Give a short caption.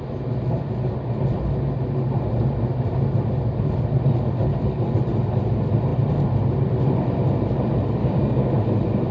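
Nagano Electric Railway 2100 series electric train running through a tunnel, heard from inside the passenger car.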